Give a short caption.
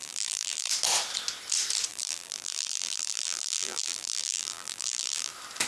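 A QiYi Thunderclap v1 3x3 speedcube turned fast one-handed: rapid runs of plastic clicking and clacking as the layers snap round, broken by short pauses between runs.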